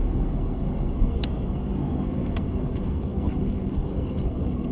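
Steady low hum of a bass boat's motor, with a few faint clicks over it.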